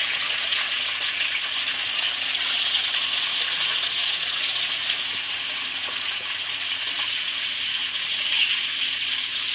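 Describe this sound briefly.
Chopped guar beans hitting hot oil in a steel kadhai.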